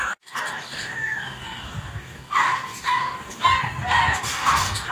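A dog barking repeatedly, about two barks a second, louder from about halfway through.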